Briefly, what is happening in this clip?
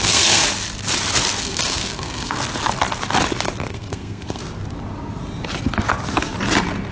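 Thin clear plastic carrier bag crinkling and rustling as it is handled, in several bouts with quieter gaps between them, along with scattered sharp clicks of fingers and the paper takeaway box knocking against it.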